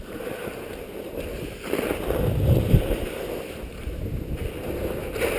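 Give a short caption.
Wind rushing over a skier's camera microphone, mixed with skis scraping and hissing over small moguls.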